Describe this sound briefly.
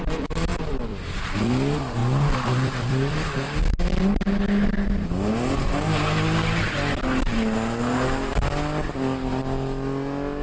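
Several race car engines revving up and down in pitch, overlapping as the cars accelerate and lift off around the track, with tyres skidding and squealing.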